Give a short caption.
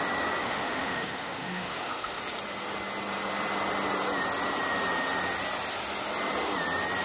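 Shark upright vacuum cleaner running steadily with a high motor whine, sucking dry soil out of a heavily soiled carpet.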